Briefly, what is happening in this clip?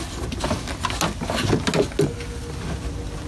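Scattered clicks and light metal knocks of hands and tools working the hose clamps on an engine's upper coolant hose.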